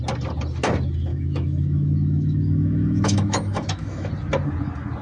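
A low, steady engine hum that swells and fades over a few seconds, with a handful of sharp clicks and taps, the loudest about a second in.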